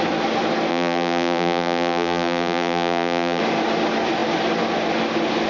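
Kitchen range hood fan running over the stove: a steady whir with a low hum that does not change.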